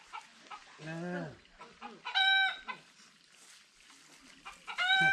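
Chickens calling: a short, high, clear call about two seconds in, and another near the end that slides steeply down in pitch.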